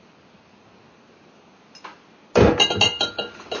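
A swing-top glass bottle set down among other glass bottles on a tray: one sharp clink with a short ring about two and a half seconds in, followed by a few lighter clinks.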